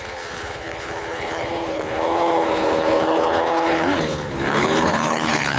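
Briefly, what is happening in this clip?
Honda CRF450R single-cylinder four-stroke engine on a snow bike revving, its pitch rising and falling as the rider works the throttle.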